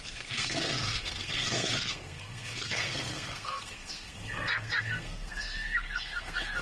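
Wolves snarling and growling over a carcass in pulsing bursts, followed by a bird calling in a rapid series of short chirps in the second half.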